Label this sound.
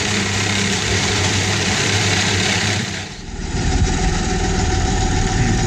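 bandsaw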